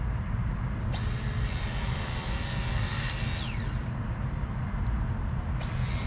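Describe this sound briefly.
Battery-powered hydraulic cable crimper (Burndy) running its pump motor while crimping a power-line connector.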